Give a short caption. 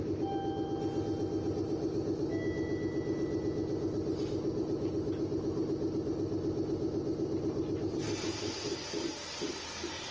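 Meitetsu 6800 series electric train running, a steady rapidly pulsing hum.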